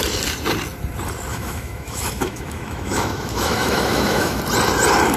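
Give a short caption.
Brushless-motor RC truck running on gravel. The motor whines up and down with repeated bursts of throttle.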